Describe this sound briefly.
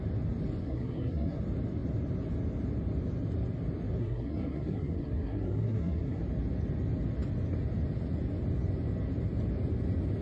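Steady low noise of a Boeing 787-9's Rolls-Royce Trent 1000 engines and rushing air, heard inside the passenger cabin on final approach to landing.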